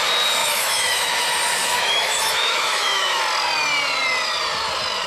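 Electric sliding mitre saw running and cutting through a timber post, its motor whine slowly falling in pitch under the load.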